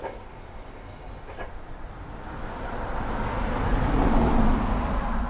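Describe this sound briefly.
A vehicle passing by out of sight.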